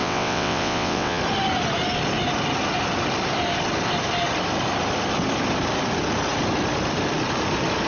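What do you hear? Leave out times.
Go-kart engine running on track, loud and steady, its pitch sliding down a few times over a dense noise.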